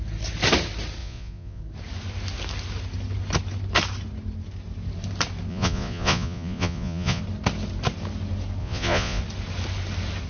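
Sugarcane being handled and cut: a run of sharp snaps and cracks, about a dozen at uneven intervals over several seconds, over a steady low hum.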